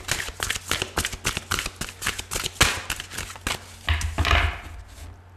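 A deck of oracle cards being shuffled by hand: a quick run of light card snaps and flutters, with a louder slap about two and a half seconds in and a final flurry before the shuffling stops a little after four and a half seconds in.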